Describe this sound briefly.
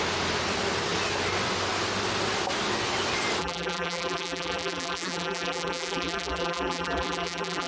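Honeybees buzzing steadily around an open Mini Plus hive as it is being expanded.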